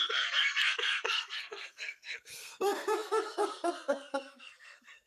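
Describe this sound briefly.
A woman laughing hard: a breathy stretch first.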